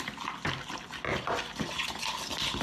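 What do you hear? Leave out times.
Spoons stirring and scraping sticky glue slime in plastic bowls, with irregular clicks and taps against the bowl sides.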